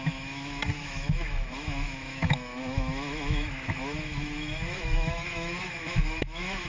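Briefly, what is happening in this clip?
Dirt bike engine revving up and down through the throttle on a rough trail.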